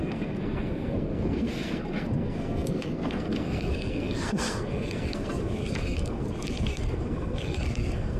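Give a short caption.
A small fishing boat at sea: steady wind and water noise.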